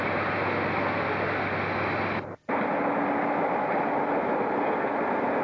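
Steady train noise with a low hum, broken by a brief dropout about two seconds in. After it, British Rail Class 47 diesel locomotive 47817 sits idling, its Sulzer twin-bank V12 engine running with a steady tone.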